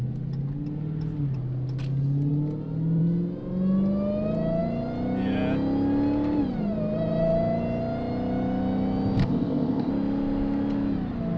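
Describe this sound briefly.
Dodge Challenger SRT Hellcat's supercharged 6.2-litre HEMI V8 accelerating through the gears, heard from inside the cabin: engine pitch climbs in several steps with a dip at each upshift.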